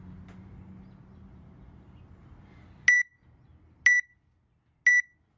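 WOD Proof interval timer's countdown beeps: three short high beeps a second apart, then one longer, lower-pitched beep lasting about a second. The long beep marks the end of one 30-second interval and the start of the next round.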